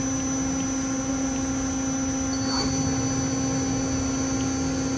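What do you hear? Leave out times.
2000 Mazak SQT-200 CNC lathe running a cycle: a steady machine hum.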